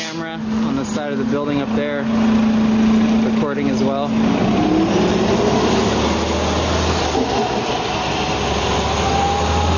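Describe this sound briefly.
Car engines in a drive-thru lane, idling with a low steady hum and rising in pitch as cars pull forward.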